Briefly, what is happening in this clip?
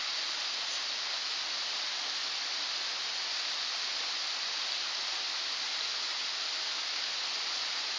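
Shallow stream water rushing steadily over stones, an even hiss with no breaks.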